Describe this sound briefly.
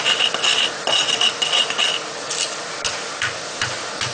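Stone pestle grinding garlic, pepper and salt in a flat stone mortar (cobek and ulekan).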